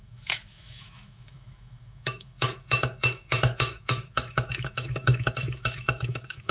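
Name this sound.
spoon and bowl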